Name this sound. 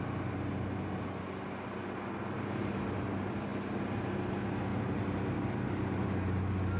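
truck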